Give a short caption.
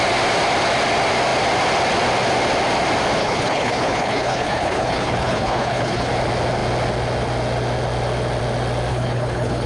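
Curtiss P-40 Warhawk's liquid-cooled V12 engine and propeller running steadily in flight, with heavy wind rush over a camera mounted on the airframe.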